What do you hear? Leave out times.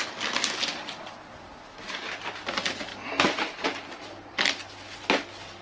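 Plastic bags and snack packaging rustling and crinkling, with cardboard cracker boxes being picked up, shifted and knocked together as the discarded food is rummaged through.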